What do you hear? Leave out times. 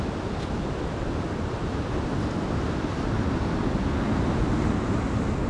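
Ocean surf breaking and washing over a rocky shore, a steady rush of water, with a low wind rumble on the microphone.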